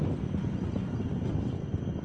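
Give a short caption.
Wiegand CoasterKart rolling along its steel track, a steady low rumble of wheels on rail.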